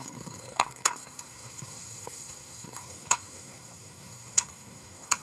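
Masala-coated fish sizzling in oil on a large flat iron tawa, a steady frying hiss. Five sharp clicks are scattered through it.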